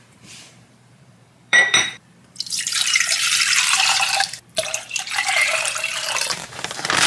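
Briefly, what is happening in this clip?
Rice being washed in a glass bowl at a stainless steel kitchen sink. Tap water runs into the bowl in three long spells, and the cloudy rinse water is poured off into the sink.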